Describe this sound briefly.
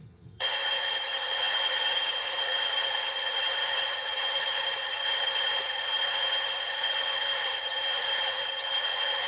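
Powermatic table saw running with a steady high whine while pine boards are cut.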